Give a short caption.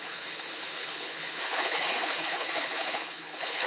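Metal lathe running, its motor humming steadily while a threading tool cuts a screw thread into a steel bar.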